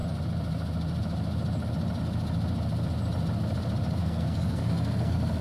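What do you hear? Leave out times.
Combine harvester's engine running steadily as it cuts standing wheat, growing louder as the machine comes closer, with a few brief louder bumps.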